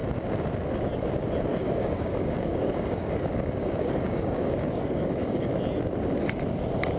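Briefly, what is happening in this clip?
Wind rushing over a paraglider's pole-mounted action-camera microphone in flight.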